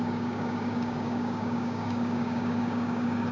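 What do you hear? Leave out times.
Large pots of water at a rolling boil, bubbling and hissing as whole plum tomatoes are blanched, with a steady hum underneath.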